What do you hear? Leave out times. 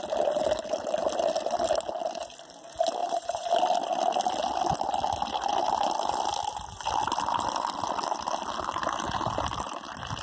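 Snowmelt water running into a blue plastic water bottle: steady splashing with a tone that rises slowly in pitch as the bottle fills.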